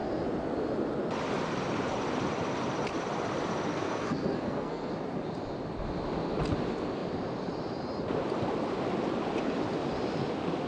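Mountain stream running over rocks: a steady rush of water, its tone shifting abruptly a few times.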